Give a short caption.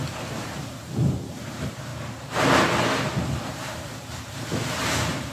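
A soapy sponge squeezed and wrung by hand in a tub of suds.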